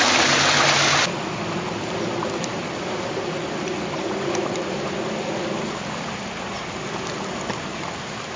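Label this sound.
stream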